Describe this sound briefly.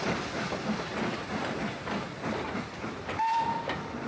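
LSWR S15 4-6-0 No. 506 pulling away with a train.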